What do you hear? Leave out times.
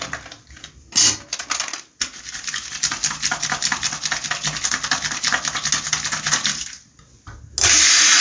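Tap water running into a bathroom sink.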